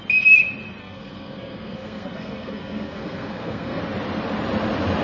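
ÖBB Taurus electric locomotive hauling a Nightjet sleeper train into the station, its rumble growing steadily louder as it comes closer. A brief high toot sounds about half a second in.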